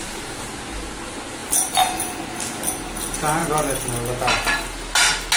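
Phone being handled close to its microphone: scattered clicks and knocks, two of them louder near the end, with a brief bit of voice in the middle.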